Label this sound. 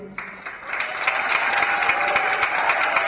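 applause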